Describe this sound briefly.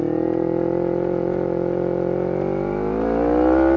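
2011 Kawasaki Ninja 250R SE parallel-twin engine through a full Graves race exhaust, pulling and easing off under way.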